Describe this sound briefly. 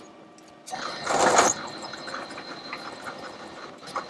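Milling machine running while an end mill cuts the head of a steel flange-head bolt held in a collet block, a steady machining noise, broken by several short loud noisy bursts.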